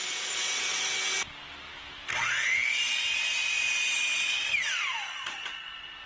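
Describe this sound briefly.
Portable table saw running and ripping a 2x4 lengthwise, a steady loud whine of the blade cutting wood. After a break, a power tool's motor spins up to a steady high whine and winds down.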